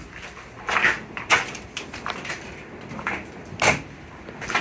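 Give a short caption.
Irregular knocks and clacks, like footsteps and bumps on a warship's steel deck and fittings.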